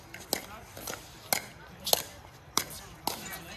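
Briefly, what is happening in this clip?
Pickleball paddles striking a hollow plastic pickleball during rallies.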